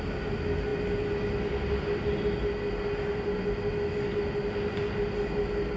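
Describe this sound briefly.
Steady mechanical room hum with one constant mid-pitched tone, like a ventilation unit or fan running.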